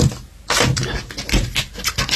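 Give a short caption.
Paper rustling and a few light taps as a layered patterned-paper panel is pressed onto a cardstock card base.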